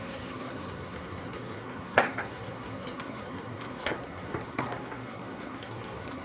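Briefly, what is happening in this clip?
Korean pancakes (jeon) frying in oil with a steady sizzle over a low hum.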